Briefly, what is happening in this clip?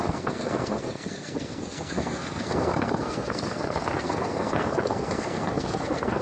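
Passenger train hauled by an ALCO WDM3D diesel locomotive running at speed, heard from a coach doorway: wind rushing over the microphone with the rumble of wheels on the rails.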